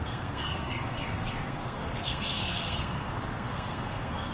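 Small songbirds calling over steady outdoor background noise: a few short falling whistles in quick succession, then a brief chattering call, with scattered high chips.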